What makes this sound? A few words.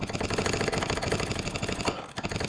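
ratchet wrench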